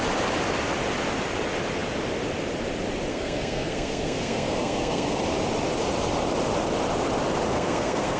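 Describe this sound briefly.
Ocean surf breaking and washing up a sandy beach.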